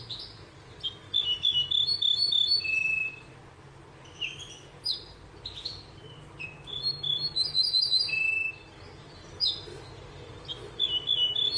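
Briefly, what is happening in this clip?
Ortolan bunting singing.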